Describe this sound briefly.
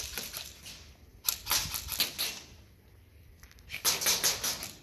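Airsoft guns firing in several rapid bursts of sharp clicks.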